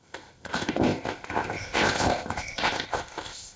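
Cardboard advent-calendar door being torn open along its perforations and the compartment handled: a run of irregular rips, crackles and rustles starting about half a second in.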